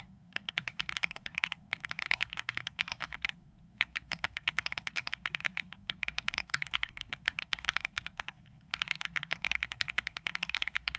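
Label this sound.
mechanical keyboard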